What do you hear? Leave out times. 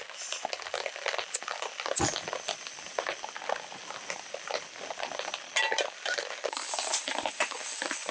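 Food sizzling in a small camp frying pan.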